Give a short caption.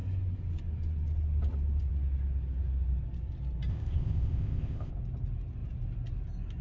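Car interior noise while driving slowly on a paved road: a steady low rumble of engine and tyres that shifts in level a few times.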